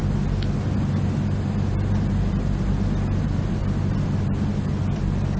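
A steady low hum with a faint hiss beneath it, unchanging throughout.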